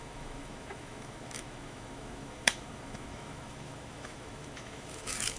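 Plastic opening pick prying along the edge of a Samsung Galaxy S22 Ultra's glued back glass: faint scratchy ticks, one sharp click a little before the middle, and a short scraping rasp near the end.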